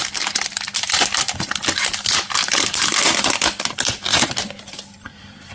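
A Yu-Gi-Oh! booster pack's foil wrapper being torn open and crinkled by hand: a dense run of crackles and rips that stops about four and a half seconds in.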